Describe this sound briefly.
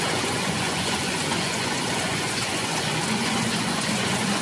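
Steady rain falling on foliage, an even hiss throughout.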